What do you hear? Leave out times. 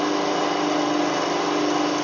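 Milling machine running steadily while a 3 mm carbide end mill cuts a slot into a steel lathe parting blade under flood coolant: an even machine whine with several held tones.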